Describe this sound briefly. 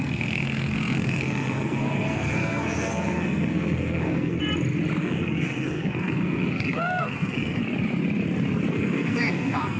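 A procession of classic and custom motorcycles riding past in a steady stream, their engines running continuously. Voices talk over the engine noise.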